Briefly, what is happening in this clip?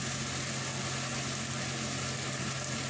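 Sliced onions sizzling gently in oil in a non-stick wok on low heat, a fine steady crackle with a few faint ticks, over a constant low hum.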